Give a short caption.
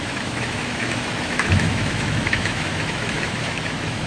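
Rain falling and pattering on nearby surfaces, a steady hiss with many small drop ticks.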